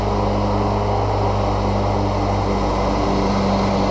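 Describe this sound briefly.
Scag Cheetah zero-turn riding mower running with its blades cutting grass.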